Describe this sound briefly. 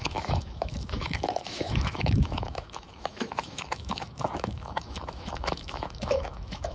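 Staffordshire bull terrier chewing a raw pork trotter.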